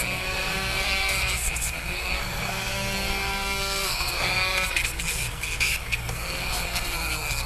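Rotary dog-nail grinder with a freshly changed sanding drum whining steadily. Its pitch sags and recovers every second or so as the drum is tapped against the dog's nails, with a scratchy rasp of nail being sanded.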